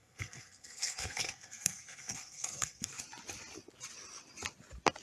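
Footsteps on dry pine needles and small twigs: irregular rustling and crunching with a few sharp snaps.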